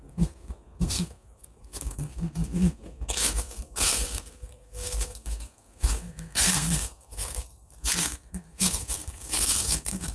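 Footsteps crunching and rustling through dry fallen leaves on a forest path, an irregular run of crackly steps over a low rumble.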